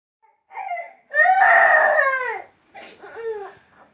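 A young child crying: a short cry, then a long, loud wail that falls in pitch, then two shorter, weaker sobs near the end.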